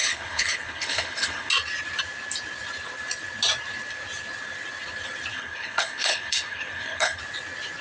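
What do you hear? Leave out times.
Spoons clinking and scraping against plates during a meal.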